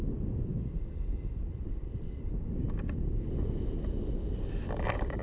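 Airflow from a paraglider's flight buffeting the camera microphone: a loud, steady wind rumble. Brief higher crackles join it near the end.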